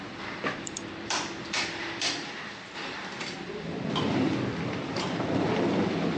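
A few sharp knocks and clunks, then the steady rumble of a vehicle under way, growing louder from about halfway through.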